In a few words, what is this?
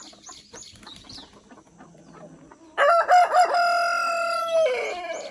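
rooster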